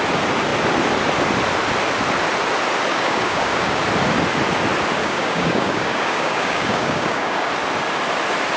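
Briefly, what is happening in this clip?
Waterfall.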